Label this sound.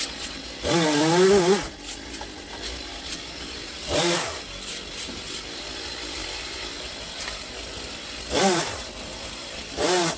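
chainsaw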